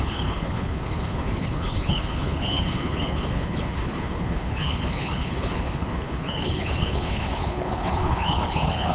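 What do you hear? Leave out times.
Outdoor ambience.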